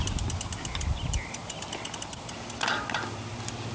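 Road bike's rear freehub ticking rapidly as the wheel rolls while the bike is coasting, over a low rumble for the first second or so. A sharper click comes about three seconds in.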